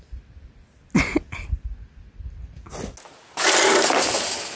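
A cord-pulled wire-mesh rabbit trap being sprung: a couple of sharp knocks about a second in, then about three and a half seconds in a loud rattling clatter that dies away over about a second.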